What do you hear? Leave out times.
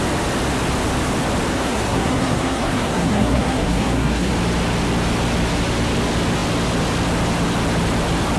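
Loud wind rush over the microphone of a moving MZ motorcycle, with the engine running steadily underneath.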